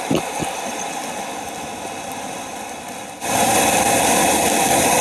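A 100,000 BTU high-pressure propane wok burner running with a steady rushing flame noise, under a wok of water at a steaming boil. There are a few knocks near the start. About three and a half seconds in, the burner noise jumps sharply louder and fuller.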